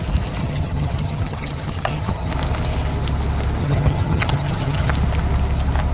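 Diesel-pusher motorhome's engine running with a low rumble that grows louder as the coach creeps closer, with scattered sharp clicks above it.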